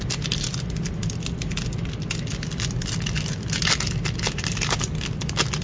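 Foil trading-card pack crinkling in the hands and being torn open, with irregular crackles throughout. A steady low hum runs underneath.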